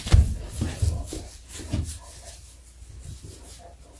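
A hand scratching a dog's back fur: soft, scratchy rasping, with a few low bumps in the first two seconds as the phone brushes against the fur.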